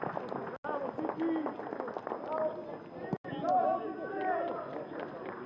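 Several men's voices shouting and calling over one another at once, with scattered small knocks. The sound breaks off briefly twice, about half a second in and again past the middle.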